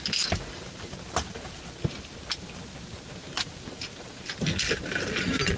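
Small sharp clicks and taps from handling a screwdriver, screws and the plastic shifter trim ring: four separate clicks about a second apart, the loudest about three and a half seconds in, with soft rustling of the gaiter fabric and trim near the start and in the last couple of seconds.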